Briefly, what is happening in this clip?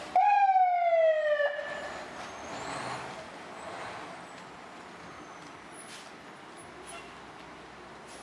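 Fire engine siren sounded in short bursts.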